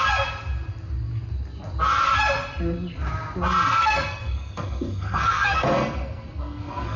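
Three loud harsh animal calls about a second and a half apart, each falling in pitch. About five and a half seconds in comes a single sharp knock.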